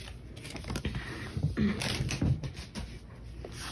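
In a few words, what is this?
card pack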